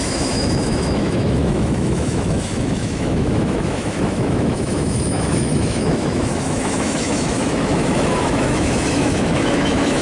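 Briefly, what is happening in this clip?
Union Pacific freight train of double-stack container cars rolling steadily past, with steel wheels rumbling and clattering on the rails.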